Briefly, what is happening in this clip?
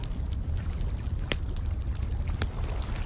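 Fire crackling, with irregular sharp pops scattered through it and a couple of louder ones, over a steady rush of running, pouring water.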